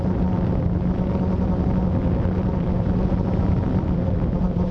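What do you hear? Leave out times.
Blade 350QX quadcopter's electric motors and propellers buzzing close by in flight.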